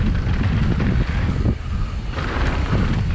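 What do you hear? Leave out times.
Wind rushing over the microphone at speed, mixed with the rumble and rattle of a downhill mountain bike running over a dirt jump trail.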